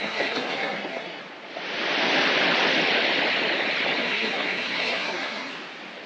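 Gusting wind, an even rushing noise in two surges: a short one, then a longer one that builds about one and a half seconds in and slowly dies away.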